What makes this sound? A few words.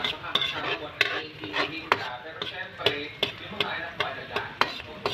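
spatula in wok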